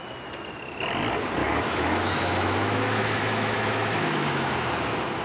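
Diesel engine of an eight-wheeled trial truck bogged in a mud pit, revving up sharply about a second in and held at high revs as the driver tries to drive out, with a high whine rising and then falling above it.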